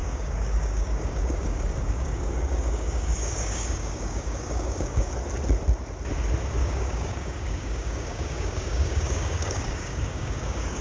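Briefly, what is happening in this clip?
OO gauge model train running along the track, heard from a camera riding on it: a steady rumble of wheels on rail with a few short sharp clicks.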